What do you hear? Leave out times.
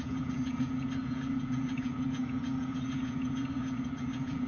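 John Deere tractor's diesel engine running at a steady speed, an even hum with no change in pace.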